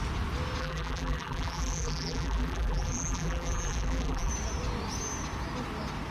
Halesworth market town; sounds of summer through the attic skylight - Roosting rooks flock high above and swifts scream as dusk falls
The darkening evening. Rooks fly back to their roost in flocks of hundreds, maybe thousands. The town gradually quietens after a unusually hummy vehicle (maybe agricultural) passes slowly into the distance.
England, United Kingdom